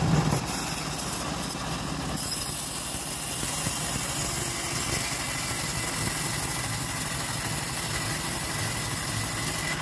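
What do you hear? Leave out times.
Homemade bandsaw ripping teak planks lengthwise, its drive running steadily throughout. A high cutting hiss comes in for several long stretches as boards are fed through the blade, dropping away briefly between passes.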